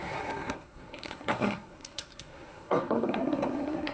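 A utility knife slitting the packing tape along the seam of a cardboard box, with a couple of clicks, then a sharp knock and a drawn-out creak of cardboard as the box flaps are lifted open.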